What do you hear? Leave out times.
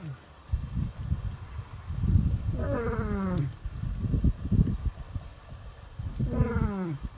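Male lion roaring as a contact call to his pride.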